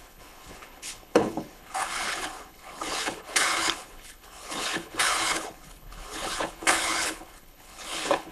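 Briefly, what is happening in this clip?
Hand plane taking shavings off a wooden part.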